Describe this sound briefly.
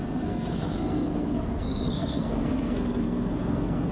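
Racing kart engine running under the driver, rising and falling in pitch as the throttle is opened and lifted through the corners.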